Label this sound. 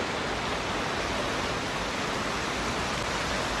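rushing water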